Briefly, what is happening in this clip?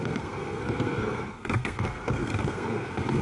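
Skateboard rolling on a mini ramp, wheels rumbling steadily, with sharp clacks as the trucks and board hit and grind the metal coping, several times through the run.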